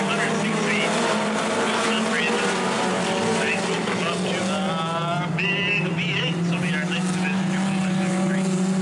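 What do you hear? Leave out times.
A pack of mini stock race cars running laps on a dirt oval, several engines sounding at once, loud and continuous, their pitch rising and falling as they accelerate and lift off.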